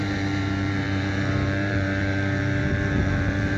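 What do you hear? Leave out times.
Drone of firefighting aircraft engines, a steady, many-toned hum.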